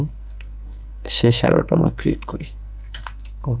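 A few computer keyboard clicks in the pauses of a man's speech.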